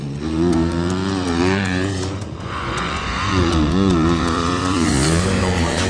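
Motocross bike engine being ridden hard, revving up and easing off over and over as the throttle is worked, its pitch rising and falling.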